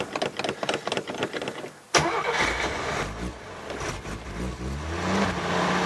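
1960 AMC Rambler engine running unevenly and dying out about two seconds in. A sharp click follows as it is restarted; it stumbles, then catches a little past five seconds and runs steadily. The stumbling comes from a carburettor float bowl not yet full after years of sitting.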